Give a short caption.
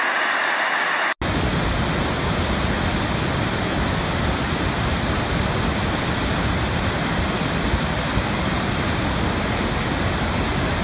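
Steam hissing steadily from a fumarole vent in a rock mound.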